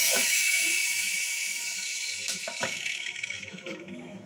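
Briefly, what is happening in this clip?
Pressurized gas hissing out of a refrigerator's condenser line into a plastic bottle, blowing out the lacquer thinner used to flush the line as it is purged.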